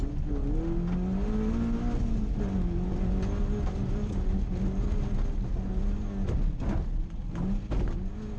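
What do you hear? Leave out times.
Onboard sound of a competition car's engine driven hard on a gravel course.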